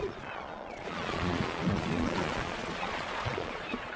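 Sea water splashing and surging as a humpback whale lunges open-mouthed through the surface while feeding on a fish shoal.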